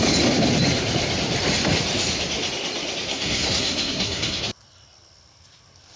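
A two-foot narrow-gauge train's coaches rolling away on the rails, growing fainter. The sound cuts off abruptly about four and a half seconds in, leaving near silence.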